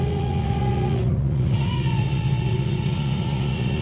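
Steady, loud low drone of a fishing vessel's engines and deck machinery, with a thin whine above it that glides up in pitch about two seconds in and then holds.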